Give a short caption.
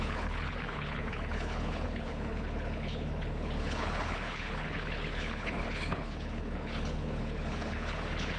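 Bobcat skid-steer loader's diesel engine running at a steady speed while its forks tip a wire basket of river stone.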